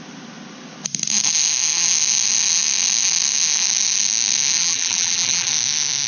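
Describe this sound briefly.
MIG welder running a continuous bead on a steel bar.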